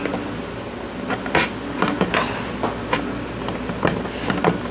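Sharp, separate plastic clicks, about five over the stretch, as the arm and body joints of a Marvel Legends Anti-Venom action figure are moved and handled.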